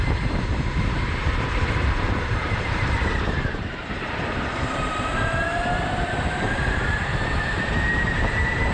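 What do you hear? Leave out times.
Electric go-kart motor whining over the rumble of tyres and chassis on the track.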